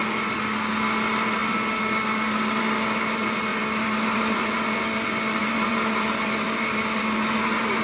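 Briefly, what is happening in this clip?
Electric countertop blender running steadily at full speed.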